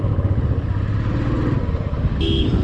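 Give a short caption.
Royal Enfield Classic 350's single-cylinder engine running steadily under way, with wind noise on the microphone.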